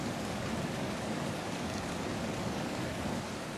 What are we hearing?
recording of light rain
storm, rain